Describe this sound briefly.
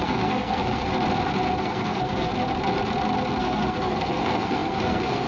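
Light rain falling on a skylight's glass pane: a steady, even patter of drops, with a steady hum underneath.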